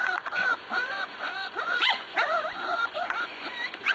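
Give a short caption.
Corgi puppies whining and yipping, a steady run of short high-pitched cries.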